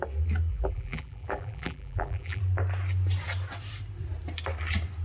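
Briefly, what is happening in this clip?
Irregular small taps, clicks and rubs of fingers and a cloth pressing and wiping tint film on flat window glass, working water out from under the film. Under them, a low hum swells and fades several times.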